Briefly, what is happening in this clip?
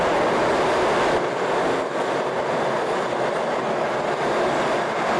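Interior running noise of a Moscow-2024 (Metrowagonmash 81-775) metro train travelling at speed through a tunnel: a loud, steady rumble and rush of wheels on rail with some clickety-clack.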